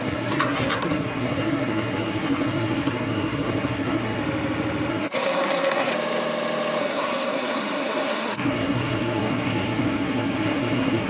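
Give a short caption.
John Deere tractor's diesel engine idling steadily, left running while the spreader is unhooked.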